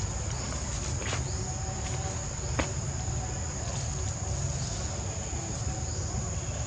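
Insects in the surrounding forest keep up one steady, unbroken high-pitched drone, with a couple of faint ticks about a second and a half and two and a half seconds in.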